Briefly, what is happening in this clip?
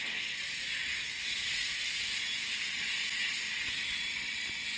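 High-pressure washer jet hissing steadily as it sprays against the finned tube block of a ship's cooler.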